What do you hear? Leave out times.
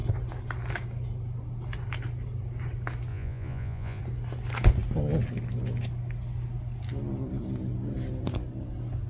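A cat tussling with a plush duck toy on bedding: scattered soft rustles and light knocks.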